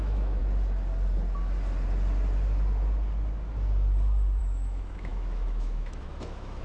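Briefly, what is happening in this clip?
Street traffic.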